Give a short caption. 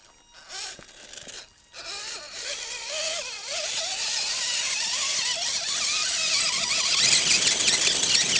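RC rock crawler's motor and gearbox whining, the pitch wavering up and down with the throttle, while its tyres churn and splash through a shallow stream.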